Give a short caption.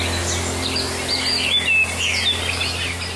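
Birdsong: many short chirps and trills over a low steady drone.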